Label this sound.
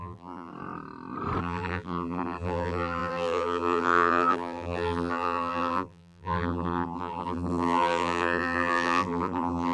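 pig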